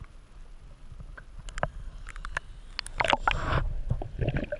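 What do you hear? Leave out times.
Scuba diver breathing through a regulator underwater.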